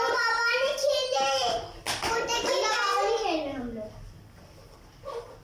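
A young child's high voice calling out in two long vocal stretches without clear words, the second sliding down in pitch, with a few sharp clicks or claps in between.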